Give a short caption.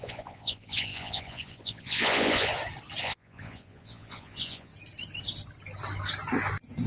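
Birds chirping in short, high calls over outdoor ambience, breaking off abruptly a few times.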